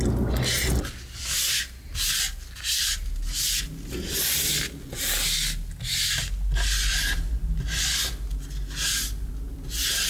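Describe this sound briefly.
Close-miked eating: a fork scraping a metal camping pot as it twirls spaghetti, and later chewing.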